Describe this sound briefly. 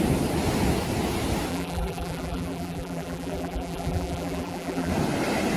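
Sea waves breaking over rocks and washing up a sandy beach.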